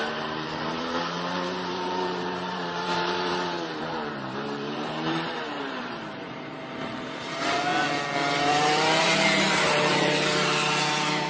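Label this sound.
motorcycle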